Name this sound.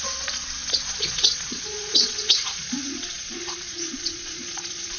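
stir-frying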